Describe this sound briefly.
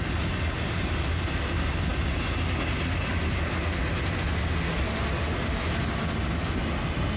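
Intermodal freight train's loaded container cars rolling past: a steady rumble of steel wheels on rail.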